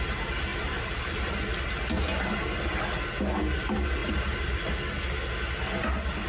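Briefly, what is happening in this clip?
Motor-driven malt mill running steadily: a low hum with a steady mechanical whine over it, and scattered short knocks and rattles.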